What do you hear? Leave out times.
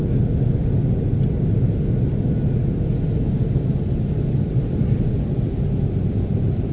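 Steady low rumble inside an airliner's cabin as it taxis: the jet engines running at low taxi thrust under the hum of the cabin, with the wheels rolling on the taxiway.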